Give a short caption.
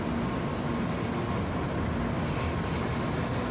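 N700-series Shinkansen train running into the platform as it slows to stop: a steady rushing rumble of the passing cars that grows gradually louder, with a constant low hum underneath.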